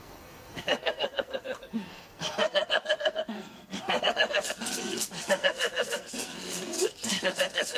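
A man's rapid, staccato vocal chant in choppy bursts, like clipped laughter, starting about half a second in: a traditional healer calling on the ancestors.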